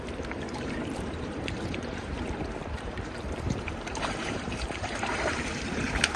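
Steady rush of river water with wind rumbling on the microphone, and scattered light clicks and ticks in the second half.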